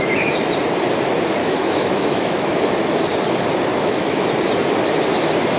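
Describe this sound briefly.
Outdoor ambience.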